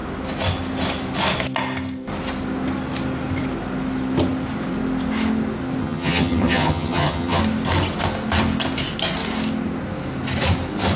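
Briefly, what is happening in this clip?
A kitchen knife slicing the tough rind off a whole pineapple on a wooden chopping board: runs of quick, rasping cuts through the rind, with the blade knocking the board, broken by short pauses between strips.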